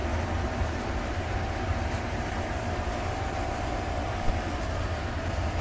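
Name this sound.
machinery hum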